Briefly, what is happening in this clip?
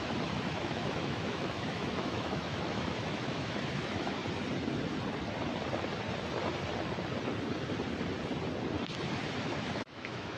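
Steady roar of a flash-flooded river, muddy floodwater rushing over rocks.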